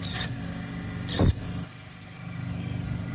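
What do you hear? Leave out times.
Meat bandsaw running steadily while cutting lamb shoulder.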